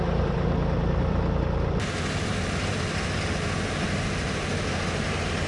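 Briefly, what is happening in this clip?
Farm harvest machinery engine running steadily with a deep hum.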